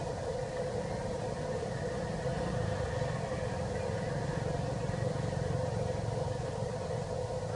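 Steady low rumble with a constant hum, mechanical and engine-like; it holds level throughout with no sudden sounds and no monkey calls.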